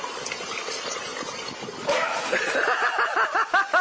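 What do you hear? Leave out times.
Swimming-pool water splashing and sloshing.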